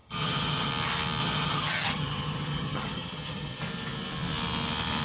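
A newly installed Peerless atmospheric gas boiler running, giving a steady hum over a low rumble. The hum cuts in suddenly just after the start. There are a couple of brief clatters about one and two seconds in.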